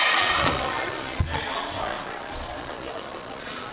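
The tail of a loud shouted team cheer cutting off at the start, then voices echoing in a gymnasium. A few low thuds and one sharp smack about one and a half seconds in come from a volleyball bouncing on the hardwood floor.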